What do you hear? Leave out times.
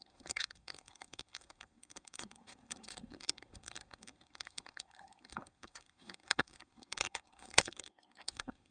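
Black plastic zip ties being threaded and pulled tight around a hard drive sitting on a metal ATX power supply, with hands shifting the parts: a long run of irregular clicks, rattles and crackles.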